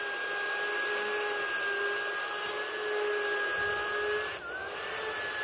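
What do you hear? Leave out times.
Power grinder working cured fiberglass.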